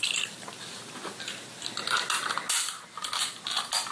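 Scattered clicks and light rattles of a spring-powered BB pistol's small parts being handled as its stretched spring is fitted back into the gun.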